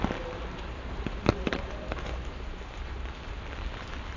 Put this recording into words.
"I’m walking in the rain in the time of COVID19" Soundwalk, Chapter LI of Ascolto il tuo cuore, città. I listen to your heart, city, Monday April 20th 2020. San Salvario district Turin, walking to Corso Vittorio Emanuele II and back, forty one days after emergency disposition due to the epidemic of COVID19. Start at 4:15 p.m. end at 4:43 p.m. duration of recording 28’00”, The entire path is associated with a synchronized GPS track recorded in the (kmz, kml, gpx) files downloadable here: